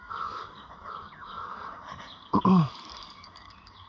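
A man's short sigh falling in pitch, about two and a half seconds in, over a faint outdoor background.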